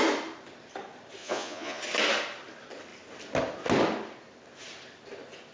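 A VHS cassette being handled and loaded into a VCR: a few sharp plastic clicks and clunks, two of them close together about three to three and a half seconds in, with light handling rustle between.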